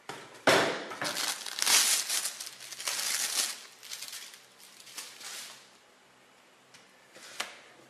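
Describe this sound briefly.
Heavy weights and a wooden box lifted off a clamped cutting-board glue-up and set down on a wooden bench.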